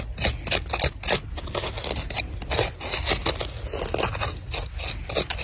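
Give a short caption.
Small hand digging tool scraping into packed soil in quick, repeated strokes.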